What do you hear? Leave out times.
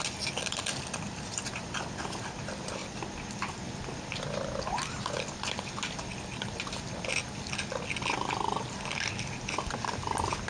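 Young raccoons crunching crackers and dry pet food, with many scattered crisp clicks and crunches as they eat.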